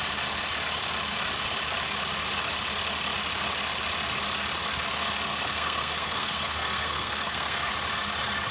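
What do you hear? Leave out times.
Montabert HC20 hydraulic drifter on an excavator-mounted rock drill hammering steadily into rock while drilling a blast hole: a loud, rapid, continuous percussion that holds the same level throughout.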